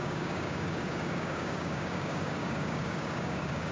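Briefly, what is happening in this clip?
Coal washing plant machinery running steadily: the vibrating screens, drive motors and conveyors make a loud, continuous mechanical hum and rumble with a few steady drone tones.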